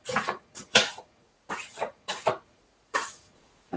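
Paper sheets and card being handled and tossed aside, heard as a string of short, irregular rustles and flaps.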